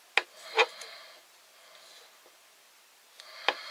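Handling of a homemade flat-top mole trap as it is set: three short, sharp clicks and knocks of its wooden block and fittings, two in the first second and one near the end, with quiet between.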